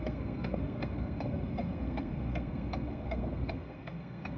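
Steady, evenly spaced ticking at about three ticks a second, over a low rumble.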